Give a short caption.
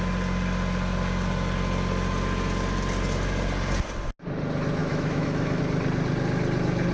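Tractor engine running steadily at low speed while it moves a hoisted engine in.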